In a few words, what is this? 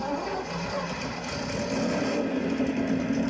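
engine sound simulator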